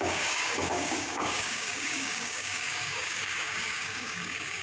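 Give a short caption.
Green gram dosa batter sizzling as it is poured onto a hot dosa griddle and spread in circles with a steel ladle.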